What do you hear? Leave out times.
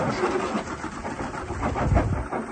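A few knocks and clatters as a plastic IBC tote half in its metal cage is tipped onto its side.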